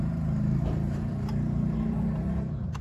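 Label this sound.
engine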